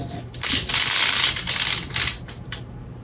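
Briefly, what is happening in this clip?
Wooden model-kit parts being handled: an irregular run of light clicks and knocks as the pieces are turned and set down.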